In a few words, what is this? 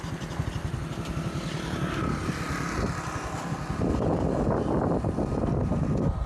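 wind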